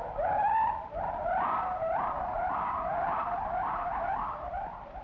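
A gibbon calling: a long series of rising whoops, about two a second, that stops near the end.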